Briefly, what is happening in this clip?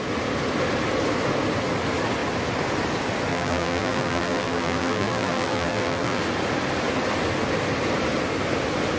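Steady rain hiss.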